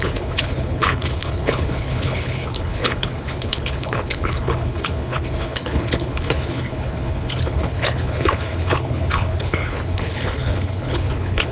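Close-up chewing as people eat rice and grilled pork intestine by hand, with many small wet mouth clicks scattered throughout, over a low steady hum.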